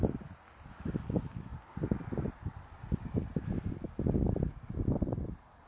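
Wind buffeting the microphone in irregular gusts, a low rumbling that surges and drops every half second or so.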